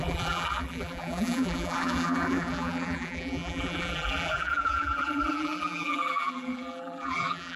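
BMW drifting: the engine is revved hard, its note rising and holding, while the tyres squeal and skid on the asphalt. The sound fades near the end.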